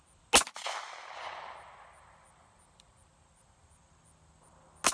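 Two shots from a compact carry pistol, about four and a half seconds apart. Each crack is followed by an echo that rolls away over about a second.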